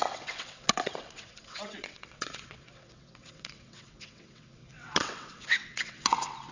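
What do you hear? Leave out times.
Pickleball paddles hitting a hard plastic pickleball during a doubles rally.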